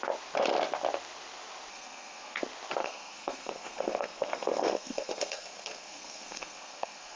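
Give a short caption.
Handling noise: small rubber erasers being picked up, shuffled and set down among others on a fabric blanket, heard as scattered clicks and rustles.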